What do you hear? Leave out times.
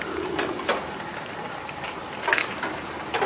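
Cats eating wet food from plastic trays: scattered small wet chewing and clicking sounds.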